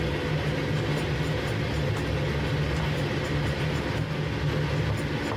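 Steady low rumbling mechanical noise with a hiss over it, like a kitchen extractor fan or cooking noise; a light knife tap on a wooden cutting board near the end.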